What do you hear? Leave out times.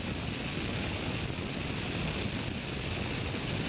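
Tecnam P2002 Sierra ultralight in its climb after take-off: the Rotax 912 engine and propeller running steadily under power, mixed with loud, even airflow rush over the wing-mounted microphone.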